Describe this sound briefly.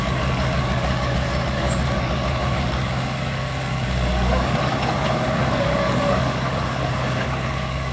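Heavy diesel engine of earthmoving equipment running steadily, with a deep, even engine note.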